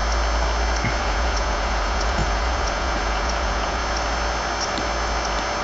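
Steady low hum and hiss with a few faint clicks of a computer mouse, the clearest about a second and a half and about two and a half seconds in.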